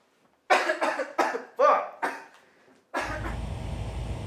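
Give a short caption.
A man coughing hard: the tail of one cough.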